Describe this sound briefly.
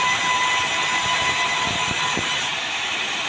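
Sawmill headrig saw running and cutting through a log fed on a rail carriage: a steady machine noise with a whine that stops and starts again several times as the cuts go through.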